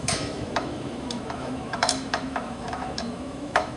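Irregular light metal clicks of a long Allen key working the screws that hold a Kaleido coffee roaster's drum, as they are snugged down, about eight clicks in all.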